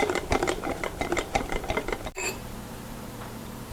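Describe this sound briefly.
Wire whisk beating batter in a glass bowl.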